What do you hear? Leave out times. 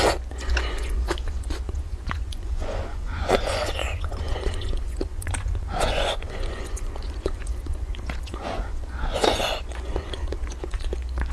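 Close-miked eating sounds: spoonfuls of a soft, wet dish taken in and chewed.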